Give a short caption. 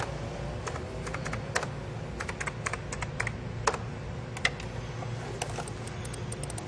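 Typing on a computer keyboard.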